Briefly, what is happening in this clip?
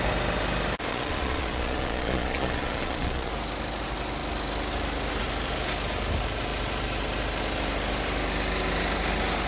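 Scania G450 truck's diesel engine idling steadily with a low rumble.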